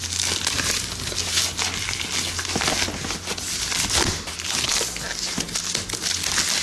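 Plastic shrink-wrap crinkling and crackling as it is pulled and peeled off a cardboard box by hand, with one louder thump about four seconds in.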